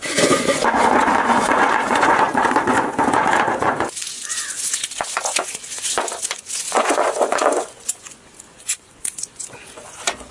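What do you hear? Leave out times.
Dry garlic skins crackling and rustling in short, uneven bursts as bulbs are broken apart and the cloves peeled by hand over a metal tray.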